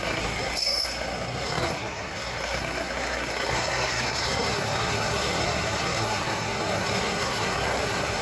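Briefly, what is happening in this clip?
John Deere forestry skidder's diesel engine running under load, its note rising and falling as the machine moves and pushes logs.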